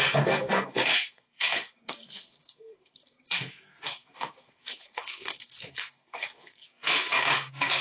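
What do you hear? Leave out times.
Hands handling trading card packs and a card tin: an irregular run of crinkles, taps and light knocks, some in quick clusters.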